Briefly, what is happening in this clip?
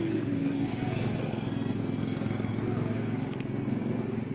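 Motorcycle engine running steadily while riding, with a few sharp clicks.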